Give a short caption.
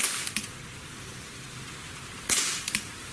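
Daisy Powerline 408 CO2 pistol firing .177 lead pellets in slow aimed fire.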